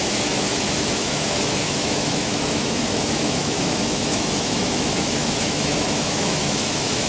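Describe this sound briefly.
Plastic film washing and recycling line running: a loud, steady rushing noise of machinery and water.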